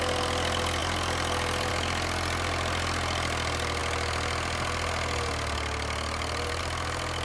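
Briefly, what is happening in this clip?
Massey Ferguson 240's three-cylinder Perkins diesel engine running steadily under load as the tractor pulls an 11-tine cultivator through hard ground, its pitch wavering slightly.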